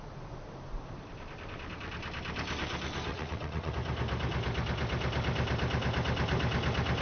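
Narrowboat diesel engine running at low revs, a fast even chugging that starts about two and a half seconds in and grows louder as the boat moves into the lock.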